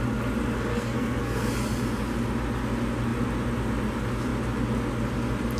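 Fresh-baked apple pie sizzling: the apple filling bubbling under the crust makes a steady fine crackle over a steady low hum.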